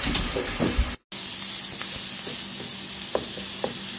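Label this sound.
liquid pouring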